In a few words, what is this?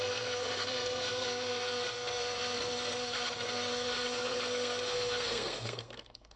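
blender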